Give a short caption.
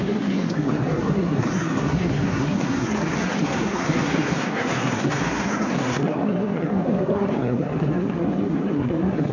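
Heavy wind noise buffeting the microphone over a Bajaj Pulsar NS200 motorcycle's single-cylinder engine running steadily at cruising speed.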